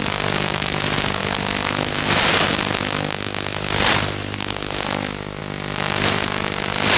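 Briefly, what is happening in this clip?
Hiss and static of an analog 5.8 GHz FPV video downlink, broken by about ten sharp crackling bursts of static as the radio signal breaks up, over a faint steady low hum.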